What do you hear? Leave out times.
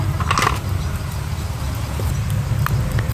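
Metal spoon scraping and clinking in an aluminium wok and against snail shells as a cooked filling is scooped into them: irregular sharp clicks, a few louder than the rest.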